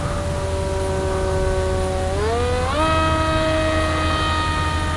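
Electric motor and propeller of a foam flying wing in flight, heard from the ground as a faint whine. Its pitch climbs about halfway through as the throttle is opened, then holds steady. A steady low hum lies underneath.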